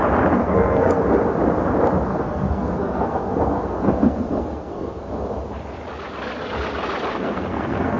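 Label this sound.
rumbling noise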